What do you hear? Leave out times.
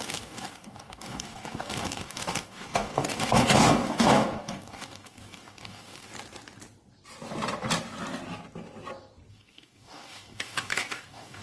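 Plastic wrapping crinkling and rustling in irregular bursts as a mini ceiling fan's parts are handled and unpacked.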